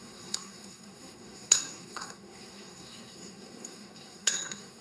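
Steel spoon clinking against a glass bowl while a wet spice paste is stirred and salt is added: a few sharp clinks, the loudest one about two seconds in and another near the end.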